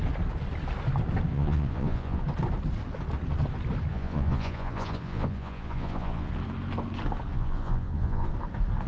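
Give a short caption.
Toyota RAV4's front tyre rolling through a muddy puddle and over loose stones on a rocky dirt trail: water splashing and stones clicking and crunching under the tread, over a low rumble of wind on the microphone mounted by the wheel.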